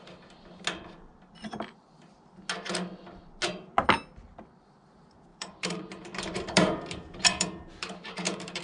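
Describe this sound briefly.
Nut and lock washer being tightened onto a bolt with a small wrench.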